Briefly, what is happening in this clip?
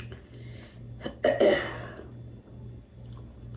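Crab legs being cracked and peeled by hand and eaten close to the microphone: scattered shell snaps and clicks with chewing.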